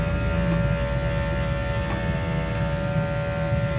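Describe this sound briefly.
Corded electric dog grooming clippers running with a steady buzz as they shave a shih tzu's coat.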